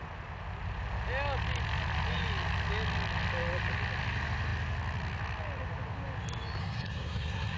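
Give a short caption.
Antonov An-2 biplane's nine-cylinder radial engine running at low power while the aircraft taxis to park.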